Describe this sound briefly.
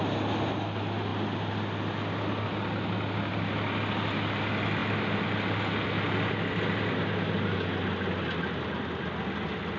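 Massey Ferguson 260 turbo diesel tractor engine running steadily.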